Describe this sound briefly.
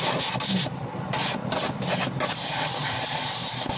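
Gravity-feed spray gun hissing as compressed air sprays paint onto a motorcycle fuel tank.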